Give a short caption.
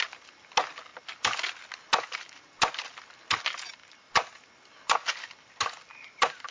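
Wood being chopped.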